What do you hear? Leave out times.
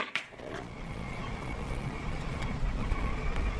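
Power Wheels Corvette Stingray ride-on toy car driving over dirt.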